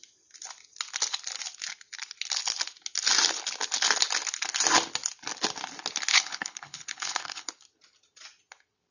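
Foil trading-card pack wrapper torn open and crinkled by hand, a dense crackling that is loudest in the middle and stops about seven and a half seconds in, followed by a few faint ticks.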